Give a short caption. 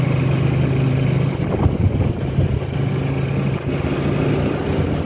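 Motorcycle engine of a passenger tricycle (motorcycle with sidecar) running steadily while riding, with road and wind rush.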